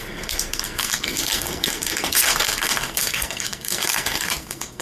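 Foil trading-card pack wrapper crinkling as it is handled, an irregular run of crackles.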